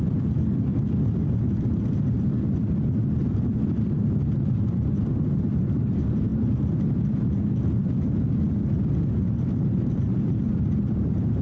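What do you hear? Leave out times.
Cabin noise of an Airbus A330-300 with Rolls-Royce Trent 700 engines climbing after takeoff: a steady low rumble of engines and airflow, unchanging throughout.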